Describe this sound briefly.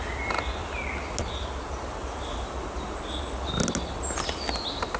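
Songbirds of a spring forest.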